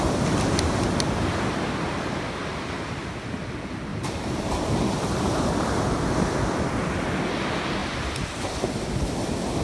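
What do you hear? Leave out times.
Rough ocean surf breaking and washing up the beach, its rush swelling and ebbing wave by wave, with wind buffeting the microphone.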